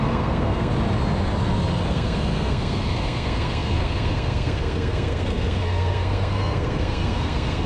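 Suzuki GSX-R750's inline-four engine and wind noise on the move, the engine note falling as the bike slows under steady front braking from about 50 mph while new brake pads are bedded in to honed rotors.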